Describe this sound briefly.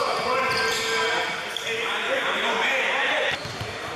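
Pickup basketball game on a hardwood gym floor: the ball bouncing, sneakers squeaking in short high-pitched chirps, and players calling out indistinctly, all echoing in a large gym.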